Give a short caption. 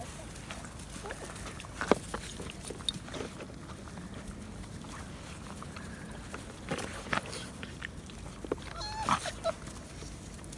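Labrador puppies eating from plastic dishes in a cardboard feeder: faint, scattered clicks and knocks of muzzles against the dishes and cardboard, with a few brief, faint high-pitched calls.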